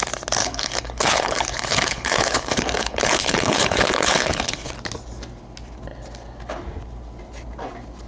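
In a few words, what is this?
pack wrapper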